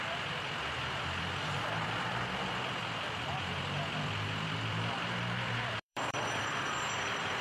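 Steady road-traffic noise with a low, wavering engine hum from idling vehicles. The sound drops out completely for a moment about six seconds in.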